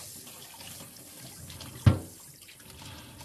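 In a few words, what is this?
water tap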